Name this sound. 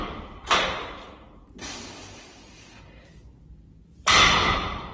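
barbell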